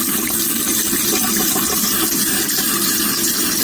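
Kitchen sink tap running steadily, its thin stream splashing into a bowl of boiled chicken feet being rinsed.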